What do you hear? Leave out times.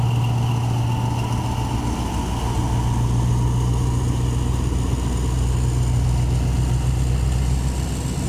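Diesel locomotive's engine running with a deep, steady drone as it hauls a passenger train past.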